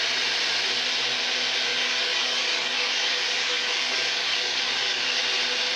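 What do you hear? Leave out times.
Belt grinder running with no work on it: the motor and the abrasive belt over its wheels make a steady whir with a low hum underneath, unchanging throughout.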